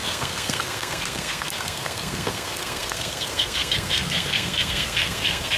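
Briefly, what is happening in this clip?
Frog chorus.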